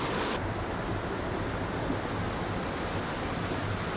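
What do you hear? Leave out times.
Rushing water of a rocky mountain stream cascading over boulders, a steady rush.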